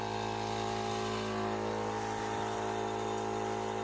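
A motor running steadily, a constant droning hum that holds one pitch without revving.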